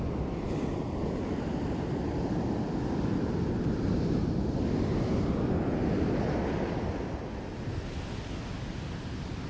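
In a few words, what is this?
surf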